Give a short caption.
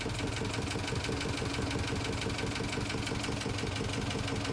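Small inboard yacht engine, typically a diesel, idling steadily with the engine cover off. It gives a loud, even, rapid beat.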